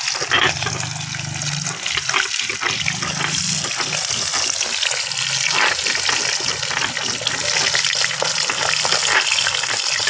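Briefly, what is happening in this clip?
Spice-coated fish frying in hot oil in a kadhai: a steady sizzle with scattered pops and crackles.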